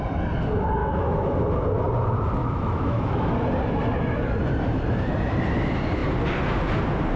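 Vekoma steel roller coaster train running along its track, a steady loud rumble of wheels on steel rails.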